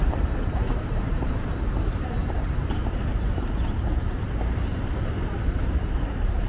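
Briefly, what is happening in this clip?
Busy city street ambience: a steady low rumble of traffic with indistinct chatter of passers-by.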